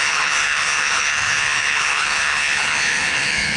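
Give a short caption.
Electric hair clippers buzzing steadily as they shave hair from a head, the buzz starting suddenly and changing a little in tone a couple of times.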